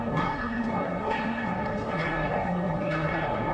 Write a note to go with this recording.
Recording of church bells of all churches in Bratislava center city ringing at the same time. This was a special occation on the day of state funeral of Slovakia's president Michal Kováč. Recorded from the top of Michael's Tower.